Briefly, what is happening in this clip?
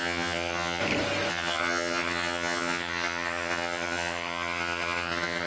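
Vacuum cleaner running, its hose nozzle sucking up bread and food off a tile floor. The rush of suction and its whine change abruptly several times, as food blocks and clears the nozzle.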